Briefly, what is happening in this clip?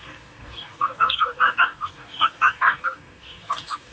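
Two vulture recordings in turn. First an Egyptian vulture recording.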